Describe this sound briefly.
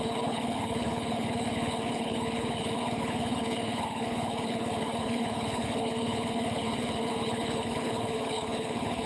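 International Cub Cadet 80 garden tractor's single-cylinder Kohler engine running steadily as the tractor drives over rough woodland ground, heard close to the engine.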